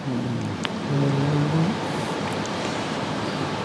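A person's low, drawn-out vocal sound, an 'ooh' held twice in the first two seconds, then only steady background noise.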